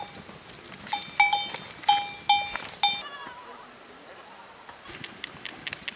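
Goats and sheep calling with a run of short, high bleats, the last one falling away. Near the end come light patters and clicks as drained rice is tipped into a pot of water.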